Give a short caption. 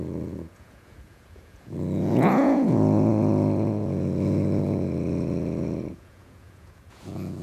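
Tom cat growling hard.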